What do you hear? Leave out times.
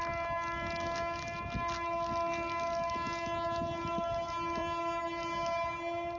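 A train horn sounding one steady note.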